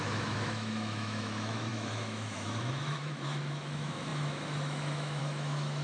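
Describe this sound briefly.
International 1066 Turbo farm tractor's turbocharged diesel engine running hard under load while pulling a weight-transfer sled.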